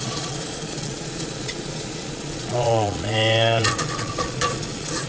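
Shrimp frying with a faint sizzle in a stainless steel skillet on a gas burner as they are stirred, with a couple of light clicks about three and a half seconds in. A man's short hum or vocal sound about two and a half seconds in.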